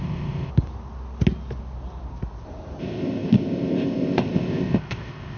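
Footballs being kicked and bouncing: a handful of short, sharp thumps, the loudest near one and a half seconds in and smaller ones later, over a steady low rumble.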